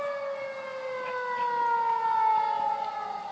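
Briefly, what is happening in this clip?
A dog howling with a fire truck siren.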